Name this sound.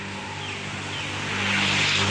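vehicle engine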